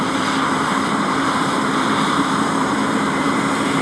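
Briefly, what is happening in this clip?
Case IH Axial-Flow combine harvester running under load while cutting and threshing oilseed rape: a steady, loud engine and machinery drone.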